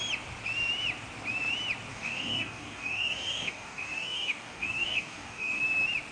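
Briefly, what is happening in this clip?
Bald eagle eaglet begging.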